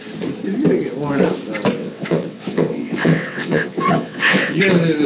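Rubber balloon tapped up into the air again and again by a small dog's nose, giving sharp irregular taps about once or twice a second. Talk from a television runs underneath.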